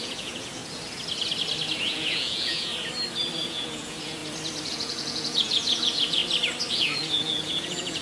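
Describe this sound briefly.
Birds singing in the trees.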